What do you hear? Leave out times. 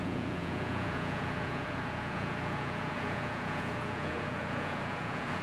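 Steady fan noise in a commercial kitchen: an even whooshing rush with a faint low hum under it.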